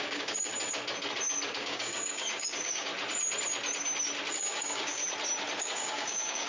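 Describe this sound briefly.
Pedal-powered scroll saw (a velosiped from about 1900) running, its reciprocating blade cutting a block of wood with a rapid, even rattle of strokes.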